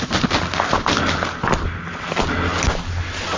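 Footsteps through grass and dry leaf litter, with irregular rustling and crackling, and one sharp snap a little over two and a half seconds in.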